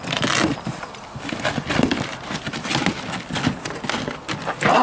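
Cardboard box being opened and unpacked by hand: irregular rustling, crackling and knocking of the cardboard flaps and the plastic wrapping inside, loudest about five seconds in.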